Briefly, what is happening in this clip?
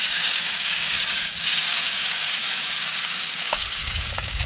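Shelled corn poured from a sack into a hanging barrel deer feeder.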